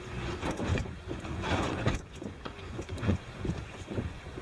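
Kayak paddling sounds: irregular splashes of the paddle in the water and knocks of the paddle against the plastic kayak hull, with wind buffeting the microphone.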